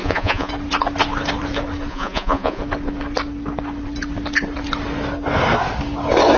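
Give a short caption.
Close-miked eating of spicy noodles: wet mouth clicks and chewing.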